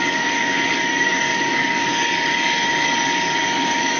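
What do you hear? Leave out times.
CNC lathe spindle running at full speed with a steady high whine.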